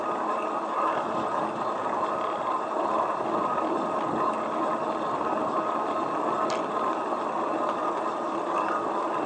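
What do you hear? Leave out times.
Steady rolling noise of wheels on asphalt during a ride along a paved street, with a couple of faint clicks.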